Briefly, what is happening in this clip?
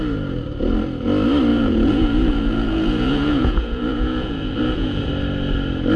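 Motocross dirt bike engine, heard from on the bike, revving up and easing off again and again as it accelerates out of corners and brakes into the next.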